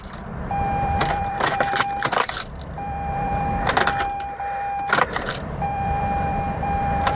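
Ignition key switched on and off three times, keys jangling and clicking in the lock. Each time the Mazda RX-8's electric fuel pump runs with a steady whine for about two seconds, priming and pressurizing the fuel line.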